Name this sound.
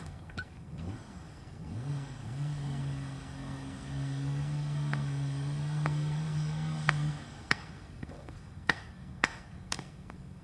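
engine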